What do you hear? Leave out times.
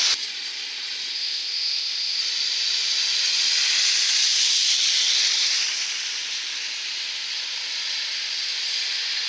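Heavy rain hissing steadily, with the tyres of passing cars swooshing through standing water on the road.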